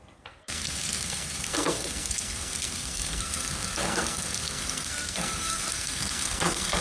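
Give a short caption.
Chicken yakitori skewers sizzling on a hot gas grill, with metal tongs clicking against the grate as the skewers are turned.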